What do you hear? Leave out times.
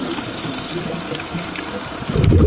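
Water rushing and sloshing heard underwater just below a choppy surface.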